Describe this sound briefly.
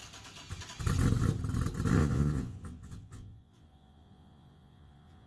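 Cammed GMC Yukon Denali 6.0 L V8 with long-tube headers and Carven mufflers, running a 228/228 cam with no tune.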